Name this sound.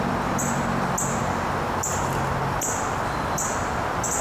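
bird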